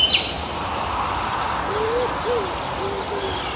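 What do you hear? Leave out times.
Birds calling outdoors at dusk.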